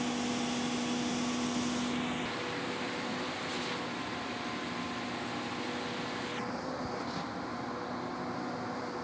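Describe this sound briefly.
Concrete pump truck running steadily with a constant hum as concrete is pumped through its boom hose into a raft foundation.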